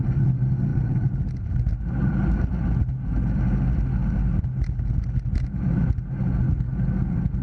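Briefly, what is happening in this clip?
Steady wind roar buffeting the microphone as a road bike rolls fast along tarmac, with tyre noise underneath. A few sharp ticks come in the later part.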